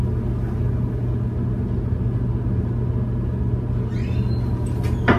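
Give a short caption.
Steady low machine hum.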